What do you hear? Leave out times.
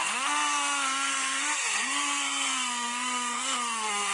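Two-stroke chainsaw cutting into a thick tree trunk.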